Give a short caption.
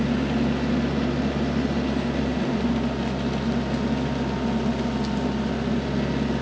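Compact diesel tractor engine running steadily at a constant speed.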